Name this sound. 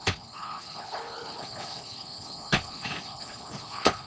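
digging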